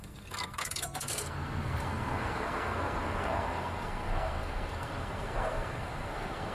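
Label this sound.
road traffic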